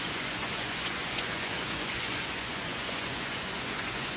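Steady rushing of running water, with a few faint light clicks.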